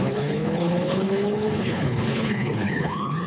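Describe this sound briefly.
Several compact demolition derby cars' engines running loudly together.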